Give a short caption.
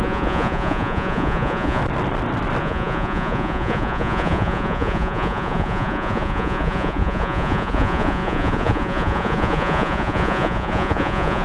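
Motorcycle engine running steadily while riding, under loud, continuous wind and road noise on a handlebar-mounted camera microphone.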